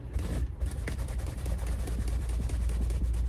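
Scrubbing on a purse: a continuous run of quick, scratchy rubbing strokes.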